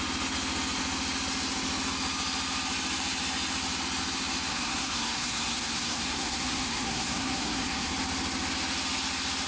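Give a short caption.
Sawmill band saw running steadily with a constant hum and hiss.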